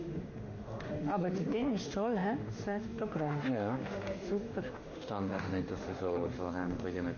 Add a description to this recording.
Warten auf Lesung, die Leute kommen nach und nach, angeregte Stimmung, Lesung von Adriana Altras